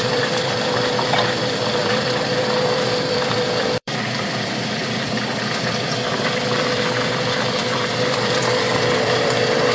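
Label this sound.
machine hum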